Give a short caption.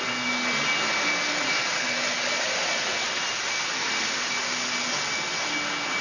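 Lionel Santa Fe 'Super Chief' O-gauge passenger train running on three-rail track: a steady, loud rolling roar of the wheels with a faint motor whine.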